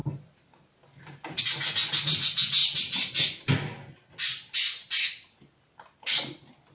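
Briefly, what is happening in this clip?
Budgerigar squawking while held in the hand.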